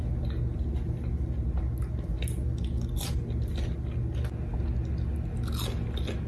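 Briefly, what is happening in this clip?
Chewing thin Popeyes Cajun fries: light, scattered crunches from a thin crisp outer layer that is soft inside, over a steady low hum.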